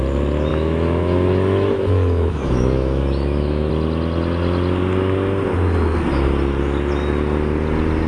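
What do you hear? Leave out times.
Ford Focus RS's turbocharged 2.3-litre four-cylinder through a COBB turboback exhaust with its valve closed, running steadily.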